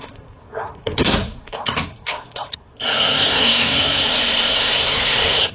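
Power drill working a screw: a few knocks and clicks, then about three seconds in the drill spins up and runs steadily, stops briefly near the end and starts again. The screw turns out to be stripped.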